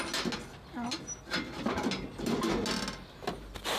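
Pizza peel knocking and scraping at the mouth of a small pellet pizza oven as a pizza is taken out: a run of irregular short knocks and clicks, the loudest about two and a half seconds in, with a brief murmur about a second in.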